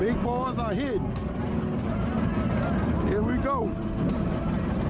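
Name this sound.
race car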